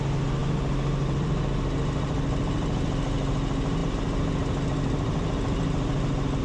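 Helicopter in flight: a loud, steady drone of engine and rotors with a constant low hum.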